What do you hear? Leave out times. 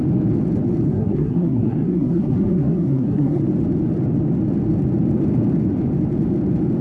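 Steady cabin noise inside a Ryanair Boeing 737 descending towards landing: a low, even drone of the jet engines and the rush of air along the fuselage, with no change in pitch or level.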